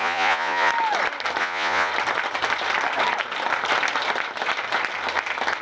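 A brass band's last held notes die away about half a second in, followed by an audience's sustained applause.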